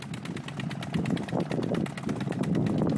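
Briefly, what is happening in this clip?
A motor running steadily with a low hum.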